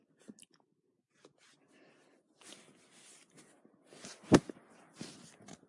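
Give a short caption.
Rustling and handling noises as plush toys are moved about, after a near-quiet start.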